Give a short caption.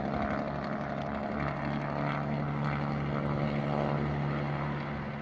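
Diesel semi-truck's engine brake working on a steep downhill grade.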